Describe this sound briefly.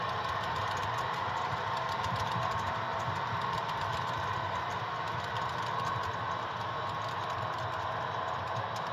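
HO scale model freight cars rolling steadily along the track, a continuous running sound with a dense fine clicking from the wheels.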